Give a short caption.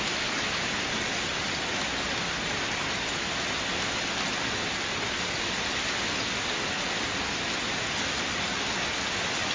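Steady heavy rainfall, a continuous even hiss of falling rain.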